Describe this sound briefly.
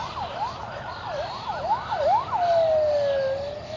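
An emergency vehicle's siren sounding a slow rising and falling wail.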